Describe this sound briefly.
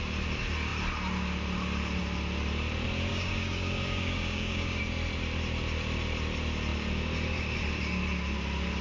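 Go-kart engine running under way, its pitch rising and falling again and again as the throttle comes off and back on, over a steady low drone.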